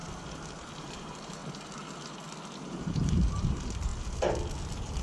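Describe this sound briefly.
Barbecue sauce sizzling and crackling on the hot grill grate as chicken leg quarters are basted with a squeeze-bottle silicone brush.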